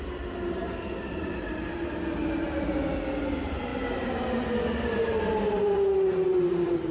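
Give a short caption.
London Underground Jubilee Line 1996 Stock train pulling into the platform and slowing.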